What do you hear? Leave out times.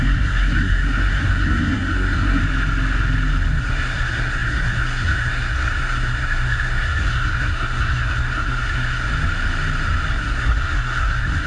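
De Havilland Tiger Moth biplane's Gipsy Major four-cylinder engine and propeller running steadily in flight, with wind rush over the wing-mounted microphone.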